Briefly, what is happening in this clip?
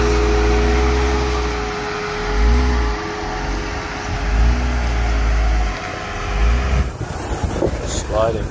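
Jeep Wrangler engine running at crawling speed over rock, its note wavering up and down as the throttle is worked.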